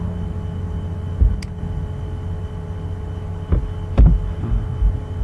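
Computer mouse and keyboard clicks picked up by the recording microphone over a steady electrical hum with a faint high tone: a few separate thumps and clicks, the loudest a little past four seconds in.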